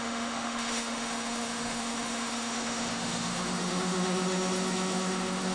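A Kearney & Trecker 2HL milling machine running as a lathe, its spindle turning a bar of Aquamet 22 stainless while a carbide tool takes a light turning pass meant to clear out chatter. Steady machine hum with the cut, slowly getting louder, and a high-pitched ring that grows near the end.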